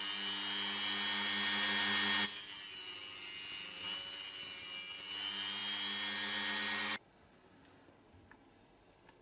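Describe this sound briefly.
Small hand-held rotary tool with a thin abrasive disc running at high speed and grinding, a steady whine with gritty noise.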